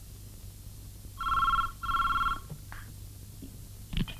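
Telephone ringing in a double-ring cadence: one ring-ring, two short rings close together, about one and a half seconds in, calling for someone to answer. A brief thump comes near the end.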